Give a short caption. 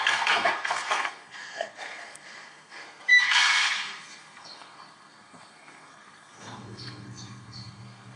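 A horror film's soundtrack heard through cinema speakers: two loud rushes of noise.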